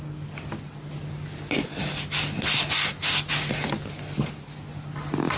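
Hands working kinetic sand in a plastic cup mould with a plastic tool: a sharp click about one and a half seconds in, then a run of scraping and rubbing, another click, and a louder scrape near the end.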